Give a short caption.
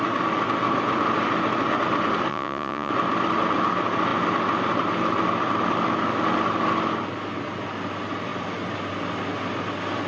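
Food processor motor running steadily, blending frozen banana pieces with a dash of water into banana ice cream.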